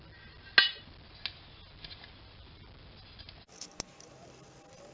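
A few light metallic clinks and taps of small metal objects being handled on a workbench, the loudest about a second in with a short ring, followed by scattered softer ticks.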